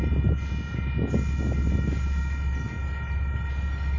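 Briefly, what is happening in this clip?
A KiwiRail DL-class diesel-electric locomotive approaching at the head of a coal train.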